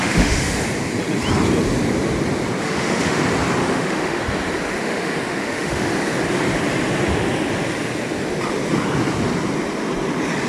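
Sea surf washing up a sandy beach in a steady rush, with gusty wind rumbling on the microphone.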